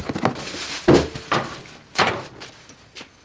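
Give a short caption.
Handling noise of a cardboard-boxed electric motor and the bare motor on a perforated steel workbench: a string of thunks and clunks as they are set down and moved, with rustling and scraping between.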